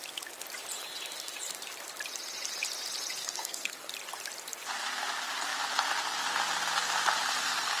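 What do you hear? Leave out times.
Steady rain falling on a lake.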